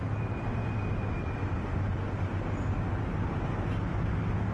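Steady low engine hum under a constant rushing outdoor noise, unchanging throughout.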